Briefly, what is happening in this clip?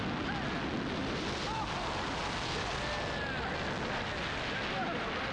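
Wind rushing over the microphone of a wrist-mounted camera during a tandem parachute descent under an open canopy, a steady loud rush throughout. Short whooping voice calls break through it a few times.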